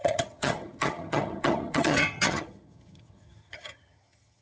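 Claw hammer striking the sheet-metal cover of a refrigerated air dryer's electrical box to knock the lid loose: about nine quick, ringing metal blows in the first two and a half seconds, then a couple of lighter knocks.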